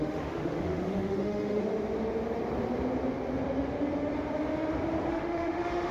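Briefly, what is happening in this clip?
81-717/714 'Nomernoy' metro train pulling out of the station. Its traction motors whine, several tones rising steadily in pitch as it accelerates away, over a rumble that slowly fades.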